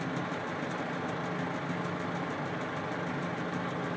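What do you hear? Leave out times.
Volvo A30C articulated hauler's diesel engine idling steadily, heard from inside the cab, with a constant low hum.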